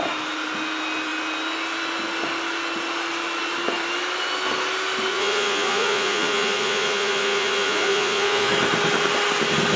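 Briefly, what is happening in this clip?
Electric hand mixer beating whipping cream in a plastic bowl.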